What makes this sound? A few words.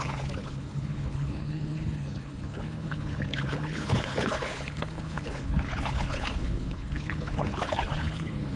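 fish splash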